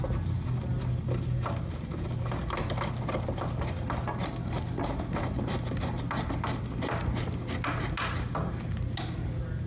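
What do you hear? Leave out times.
Screws being turned into a Razor E300 scooter deck with a hand screwdriver.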